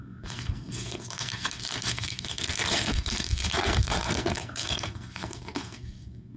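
Foil wrapper of a Panini Illusions football card pack crinkling and tearing as it is ripped open by hand. The crackle starts about half a second in, is heaviest in the middle, and dies away about five and a half seconds in.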